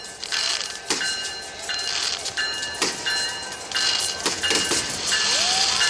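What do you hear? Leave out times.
Train running, with a steady high ringing of tones and several sharp bangs along the way.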